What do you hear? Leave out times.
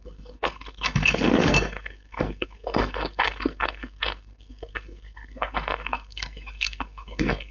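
A person slurping and chewing jajangmyeon, wheat noodles in black bean sauce, with a string of short wet chewing smacks.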